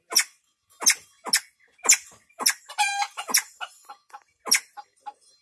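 Penned fowl giving a run of short, sharp clucks, about one or two a second, with one longer pitched call about three seconds in.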